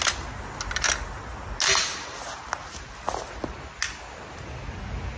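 Remington Model 1100 gas-operated semi-automatic shotgun being loaded and handled: a series of sharp metallic clicks and clacks from its action, the loudest a clack about two seconds in that rings briefly, then a few lighter clicks as it is shouldered.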